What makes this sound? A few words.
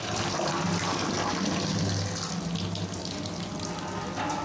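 draining water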